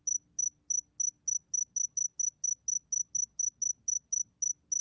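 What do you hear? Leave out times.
Sae-geumbit-jongdari, a small golden sword-tail cricket, singing at 20 °C.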